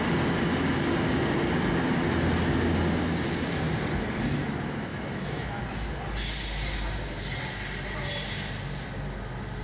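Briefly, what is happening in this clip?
V/Line VLocity diesel multiple unit moving through the station.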